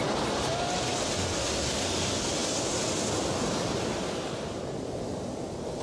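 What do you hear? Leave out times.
Ocean surf from a sea-sounds relaxation recording.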